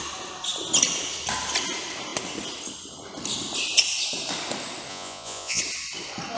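Badminton play in a sports hall: a string of sharp racket hits on the shuttlecock and shoe sounds on the court floor, echoing, roughly one hit a second.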